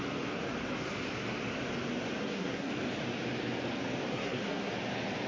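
Steady city street noise: the running of traffic and engines on a wet road, without any single event standing out.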